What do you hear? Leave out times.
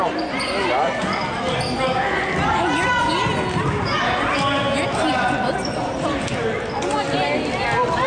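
A basketball bounces on a hardwood gym floor during play, amid constant overlapping chatter and shouts from players and spectators.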